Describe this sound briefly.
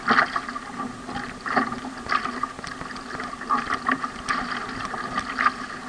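An ocean ski paddled on choppy sea: the blades splash in and out with each stroke and water washes along the hull, as a run of irregular short splashes and knocks over a steady hum.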